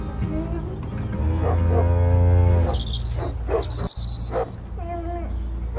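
Dairy cow mooing once, a long low call starting about a second in and lasting about a second and a half.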